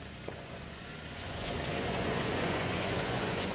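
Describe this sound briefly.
Jeep Wrangler JK engine running at low revs while the driver works it out of a mud rut.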